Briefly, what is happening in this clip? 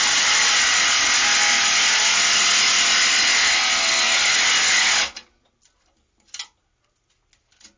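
Cordless cut-off tool's abrasive wheel cutting a rusted bolt flush on a steel mower deck.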